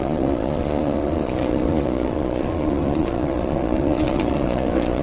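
Lisbon traditional electric tram running through the streets, heard from on board: a steady low rumble of wheels on rail with a constant hum, and a few light clicks and rattles.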